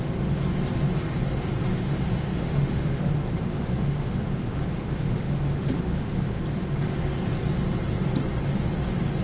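Steady low hum and room noise, with a few faint taps.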